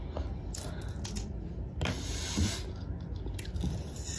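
Close-up eating sounds of crab picked and eaten by hand: wet chewing and sucking, with scattered small clicks and a hissing slurp about two seconds in.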